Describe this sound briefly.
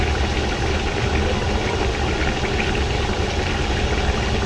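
Chicken pieces frying in hot ghee in a large pot: a steady sizzle with fine crackling.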